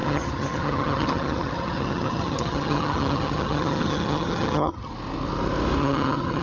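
Yamaha Factor 150 single-cylinder motorcycle engine running while riding, with wind rushing over the microphone. The sound drops briefly about five seconds in, then the engine note rises steadily as the bike accelerates.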